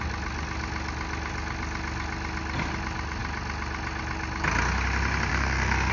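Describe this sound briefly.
A 1995 Ford New Holland 4630 tractor's three-cylinder diesel engine idles steadily while the front loader is worked.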